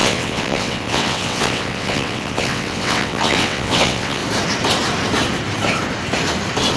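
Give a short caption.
Freight train of tank wagons rolling past close by: steel wheels clattering over the rail joints in a continuous run of irregular clicks over a steady rolling noise.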